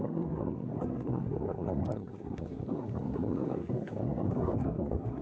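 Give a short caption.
Wind buffeting the microphone.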